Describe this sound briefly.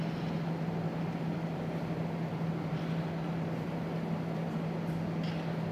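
Steady machine hum with a constant low drone.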